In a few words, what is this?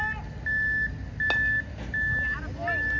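backup alarm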